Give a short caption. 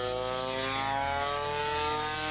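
Large-scale radio-controlled Extra 300 aerobatic plane in flight, its DLE 130cc twin-cylinder two-stroke gas engine and propeller running loud.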